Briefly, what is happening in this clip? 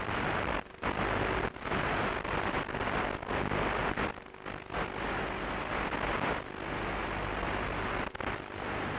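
Steady hiss of static on the audio channel of an analog FPV video receiver's recording, cutting out abruptly for moments several times.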